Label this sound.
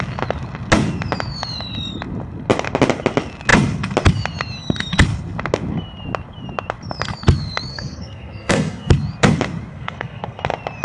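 fireworks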